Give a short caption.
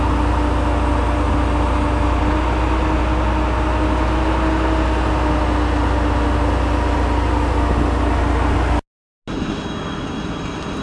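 Truck-mounted rotary borehole drilling rig running steadily.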